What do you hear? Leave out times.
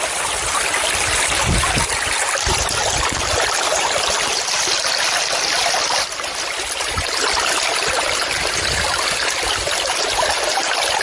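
River water flowing with a steady rush, broken by several sudden cuts. There are occasional low thuds.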